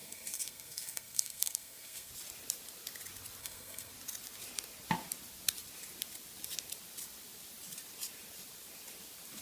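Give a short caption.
Scissors cutting through folded paper: faint, scattered sharp snips.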